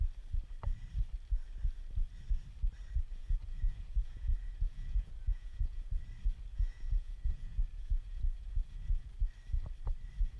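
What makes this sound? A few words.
camera handling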